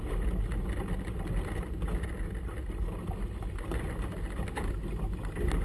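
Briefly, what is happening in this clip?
Small motorboat on choppy water in gusty wind: a steady low rumble of wind buffeting and water with a motor running beneath it. A few louder knocks stand out.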